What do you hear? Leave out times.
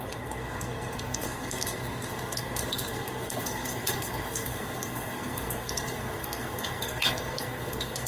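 Onion rings deep-frying in a pot of oil, a faint, steady crackle with many small pops.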